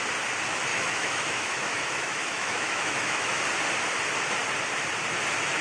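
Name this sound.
rain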